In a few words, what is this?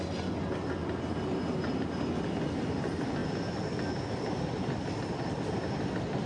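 train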